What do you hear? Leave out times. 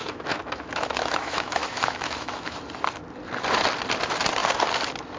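Butcher paper crinkling and rustling in irregular bursts as it is folded loosely around beef ribs.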